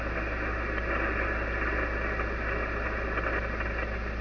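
Steady static hiss from an Icom IC-756PRO HF receiver tuned to a 40-metre lower-sideband net between transmissions, cut off above about 3 kHz by the receiver's filter, with a steady low hum underneath.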